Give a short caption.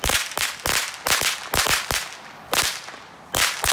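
A 50-pack string of Ghost brand (Red Apple) firecrackers.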